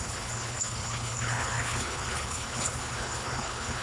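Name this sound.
dog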